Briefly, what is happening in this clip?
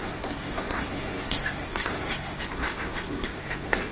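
Food cooking in two woks on a gas stove: a steady bubbling hiss from the simmering spinach and vegetable clear soup, with many small scattered pops and crackles that could come from the soup or the hot oil.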